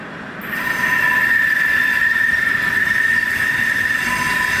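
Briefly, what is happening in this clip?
Steel wheels of vintage HTM museum tram 265 squealing on a curve in the track.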